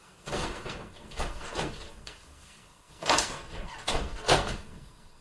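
A door in the house being opened and shut: two clusters of knocks and rattles, the louder one about three seconds in.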